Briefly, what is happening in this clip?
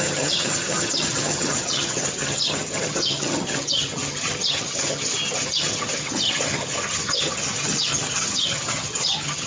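Water poured from a plastic drum into a top-loading washing machine's tub.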